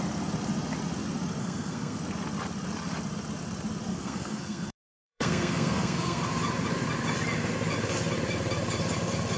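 Steady engine-like running drone with a fine rapid pulse, dropping out for about half a second near the middle.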